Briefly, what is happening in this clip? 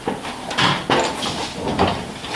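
Sheet-steel replacement firewall clanking and scraping against the car body as it is worked into the cowl.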